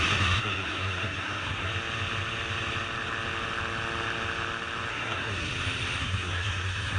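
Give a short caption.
Gyroplane engine and pusher propeller running steadily, with wind rushing over the open cockpit.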